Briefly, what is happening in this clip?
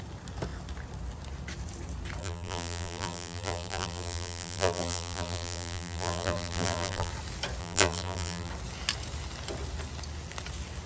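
Meat sizzling on a wire grill over charcoal, a steady hiss broken by many sharp crackles as fat drips and burns on the hot coals.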